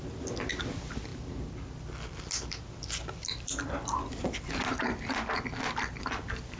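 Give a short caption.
Close-miked eating of strawberry tiramisu.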